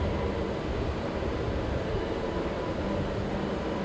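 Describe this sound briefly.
Rental go-kart engines idling steadily while the karts wait in the pit lane.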